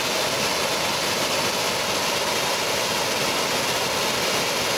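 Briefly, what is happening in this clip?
Two silver firework fountains burning side by side, a steady rushing hiss of sparks.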